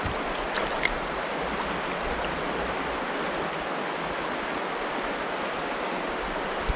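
Shallow river current running over rocks: a steady rush of flowing water, with a few low bumps near the end.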